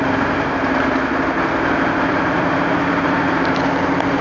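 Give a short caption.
Diesel engines of a waiting passenger train idling at the platform: a steady, unbroken drone of low hum tones under a constant rushing noise.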